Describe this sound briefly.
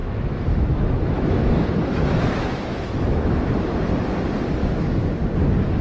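Strong wind buffeting the microphone over heavy, choppy surf.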